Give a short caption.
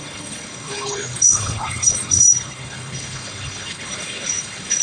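Slow road traffic: motorcycle and car engines running close by in a steady low hum, with a few short, thin, high squeals and voices in the background.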